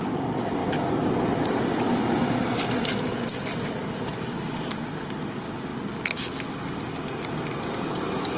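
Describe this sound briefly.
Steady low outdoor background noise with a few sharp clicks and crackles scattered through it.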